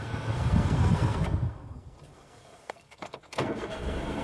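Car engine being started from inside the cabin after a week unused: a loud burst of cranking and the engine catching in the first two seconds, then a steadier low running sound with a few sharp clicks from about three and a half seconds in.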